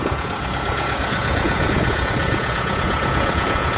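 Engine idling steadily, a low even rumble with a thin steady whine running through it.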